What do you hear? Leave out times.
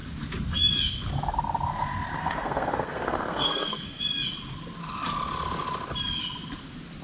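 Chickens calling.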